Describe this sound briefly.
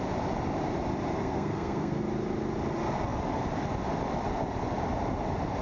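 Corvette V8 at speed, heard through heavy wind and road rush on an exterior-mounted camera. The engine note rises briefly a few times under acceleration.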